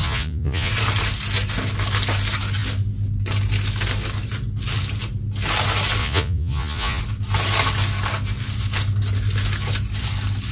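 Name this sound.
aluminium foil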